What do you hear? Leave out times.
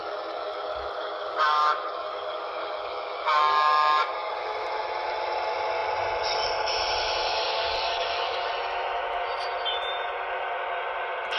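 Sound-equipped Broadway Limited GG1 electric locomotive model running, its speaker playing a steady electric-locomotive motor and blower hum. Over the hum it sounds its horn in the grade-crossing pattern: long, long, short, long.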